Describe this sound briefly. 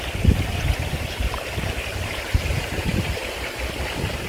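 Water sloshing and trickling around a wet unhooking mat as it is dipped into the pond edge to release a fish.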